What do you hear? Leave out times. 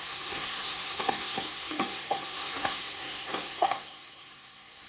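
Onions, tomatoes and ginger-garlic paste sizzling in oil in an aluminium pressure cooker, with a wooden spatula stirring and scraping the pot bottom in frequent short scrapes and clicks.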